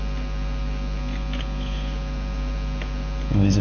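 Steady low electrical mains hum on the recording, with a few faint clicks; a man starts speaking near the end.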